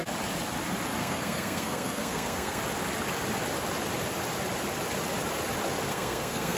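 Small mountain stream cascading over rocks close by: a steady rush of running water.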